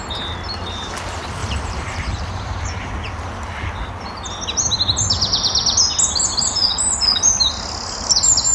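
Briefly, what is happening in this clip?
Small songbirds singing.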